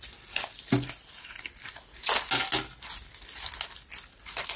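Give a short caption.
Glitter slime being squeezed, folded and stretched by hand, giving sticky crackling and popping sounds in irregular bursts.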